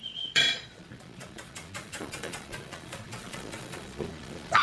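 Rottweiler puppies' claws clicking and scrabbling on a wooden floor, several quick taps a second, as the litter crowds in to be fed. A sharp puppy yelp cuts in about half a second in, and another rising squeal near the end.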